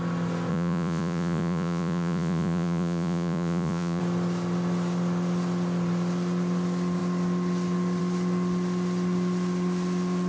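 MacGregor 26M's outboard motor running at a steady speed, its pitch holding even throughout. Near the end it cuts off abruptly and a low wind rumble takes over.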